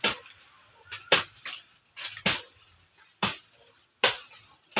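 A blade chopping into a banana plant, six sharp strokes about once a second.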